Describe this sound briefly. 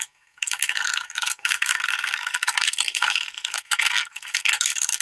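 Screwdriver unscrewing the screws from the plastic base of a Miyako blender.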